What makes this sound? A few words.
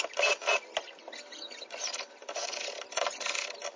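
cordless drill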